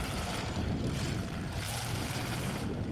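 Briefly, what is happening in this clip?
Demolition derby cars' engines revving hard and unevenly, rising and falling in pitch, with repeated crunching metal-on-metal collisions as the cars ram each other.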